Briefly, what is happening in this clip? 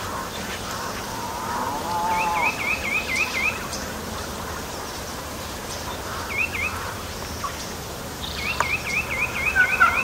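Wild turkey toms gobbling.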